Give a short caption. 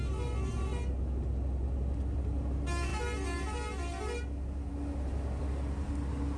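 Steady low engine and road drone inside a truck cab at highway speed.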